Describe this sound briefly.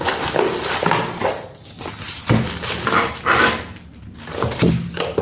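Bubble wrap crinkling and rustling in irregular bursts as a boxed power inverter is unwrapped and lifted out, with several dull thunks of the unit and the cardboard box being handled and set down.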